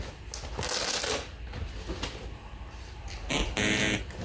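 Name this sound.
blowtorch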